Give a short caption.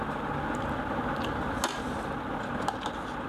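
Eating by hand at a table: fingers mixing rice on ceramic plates and scattered small clicks and scrapes of spoons against dishes, over a steady background hum.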